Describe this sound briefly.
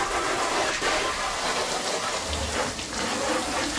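Water spraying from a garden hose's trigger nozzle onto a van's windows and bodywork: a steady rushing spray that cuts out briefly a few times.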